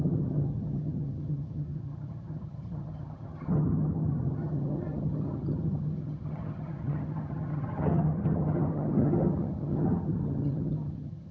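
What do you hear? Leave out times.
Thunder rumbling in long rolls.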